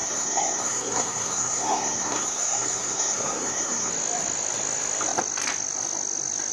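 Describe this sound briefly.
A steady high-pitched insect trill, such as crickets.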